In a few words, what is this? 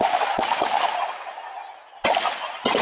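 gunfire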